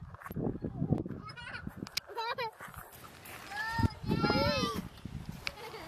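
A young child's high-pitched, wordless calls: a short one about two seconds in and a longer one around four to five seconds in, over a low rumbling noise.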